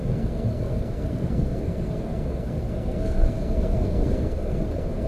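Inside a Russian suburban electric train (elektrichka) running at speed: a steady low rumble of the car and its wheels on the rails, with a single sharp knock a little over halfway through.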